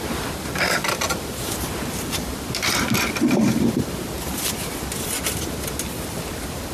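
Plastic model kit parts being handled at a work table: a soft rustle about a second in, then a cluster of small clicks and knocks a little after the middle, and a few faint ticks.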